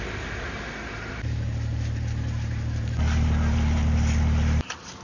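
Low, steady outdoor rumble of street ambience. It grows louder in two sudden steps and cuts off sharply near the end.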